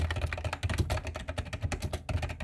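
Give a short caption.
Fast, continuous typing on an iMAGiC G Keyboard II plunger-switch keyboard.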